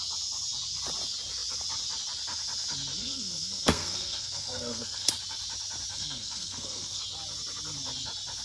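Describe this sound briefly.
Recurve bows shot at aerial targets.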